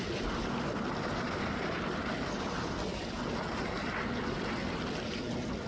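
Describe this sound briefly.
Wind noise on the microphone over open water.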